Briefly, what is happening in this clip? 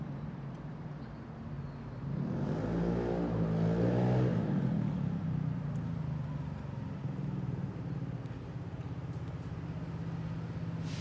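Street traffic: cars passing with tyre noise.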